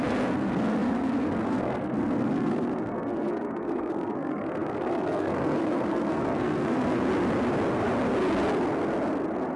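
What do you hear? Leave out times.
Jet noise from a Sukhoi Su-35 fighter's two turbofan engines in flight overhead.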